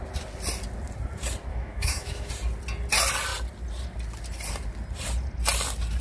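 Steel shovel digging into and tossing sand in a loaded truck bed: a series of gritty scrapes and swishes, about one or two a second, the loudest about halfway through.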